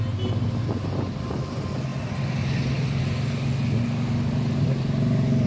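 Cars and motorcycles passing slowly and close by, their engines making a steady low hum, with an engine revving up briefly about half a second in.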